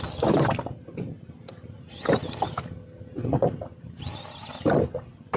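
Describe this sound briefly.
Rod-and-reel speed jigging.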